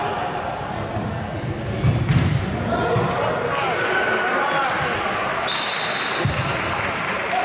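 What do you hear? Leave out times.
Futsal play on an indoor hardwood court.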